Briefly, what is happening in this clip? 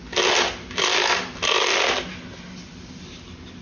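Handling of a pink plastic hairbrush.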